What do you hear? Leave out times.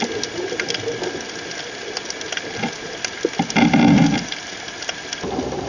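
Underwater sound on a coral reef.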